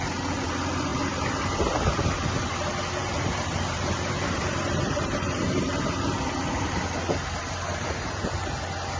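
Toyota engine, swapped into a Volga GAZ-24, idling steadily under the open bonnet.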